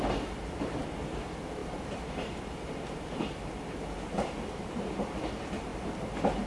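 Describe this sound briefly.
A JR 381 series electric train running at speed, heard from inside the passenger car.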